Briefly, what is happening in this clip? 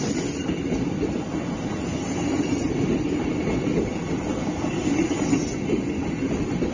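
Ex-Tokyo Metro 6000 series electric commuter train running past close by.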